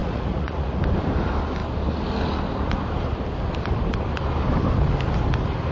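Wind buffeting the microphone over a vehicle's steady running rumble while moving along a road. Scattered sharp ticks and clicks sound through it.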